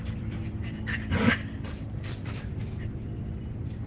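An animal panting, with one short whine about one and a half seconds in, over a steady low hum.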